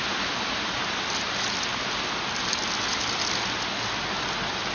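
Steady rain on a station platform over a low background rumble, with a spell of crackling spatter a second or so in.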